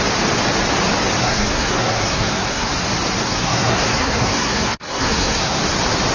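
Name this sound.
rushing water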